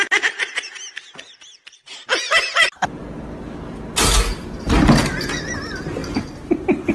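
People laughing over a string of short pet clips, with two loud sudden sounds near the middle and a run of quick 'ha-ha-ha' pulses near the end.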